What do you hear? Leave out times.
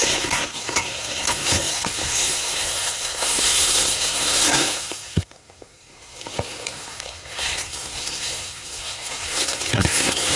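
Corn leaves and stalks rustling as the plants are pushed aside and handled.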